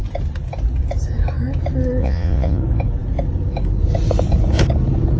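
Car interior while driving: steady low road and engine rumble, with the turn-signal indicator ticking evenly about three clicks a second. A single sharp click comes about four and a half seconds in.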